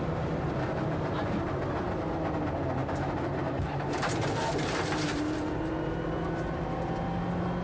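Mitsubishi Lancer Evo rally car's turbocharged four-cylinder engine running hard under load, heard from inside the cabin, its note holding and slowly rising. About three and a half seconds in, a dense clatter lasts for about a second.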